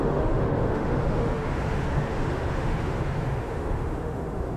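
Boeing 777-9's two GE9X turbofan engines giving a steady, deep rumble as the jet climbs out after takeoff, fading slightly near the end.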